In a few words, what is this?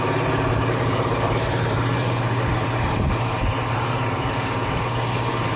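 wood lathe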